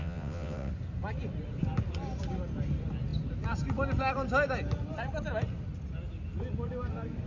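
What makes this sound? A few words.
crowd voices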